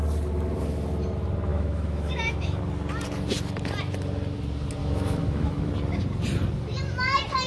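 A motor running steadily at one pitch, a low hum throughout, with faint children's voices and a few small clicks over it.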